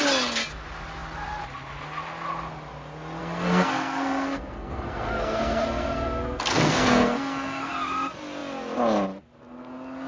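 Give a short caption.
Car-chase sound: engines revving hard and climbing through the gears, tyres squealing and skidding, with several sudden loud rushes of noise as cars pass close.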